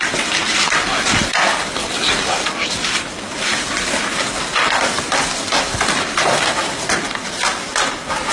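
Scattered short sharp clicks and rustles of paper documents and pens being handled, signed and passed across a wooden table, with one louder click about a second in.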